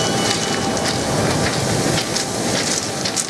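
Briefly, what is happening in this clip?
Ocean surf breaking and washing over a pebble beach: a steady rushing noise that swells and eases.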